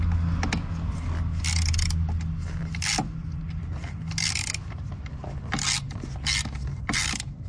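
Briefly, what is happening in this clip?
Hand ratchet clicking in short irregular runs as a small nut is run down by hand, with brief pauses between strokes.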